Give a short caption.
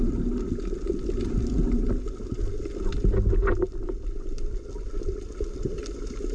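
Muffled underwater sound heard through a submerged action camera: a steady rush of water with a low rumble and occasional faint clicks.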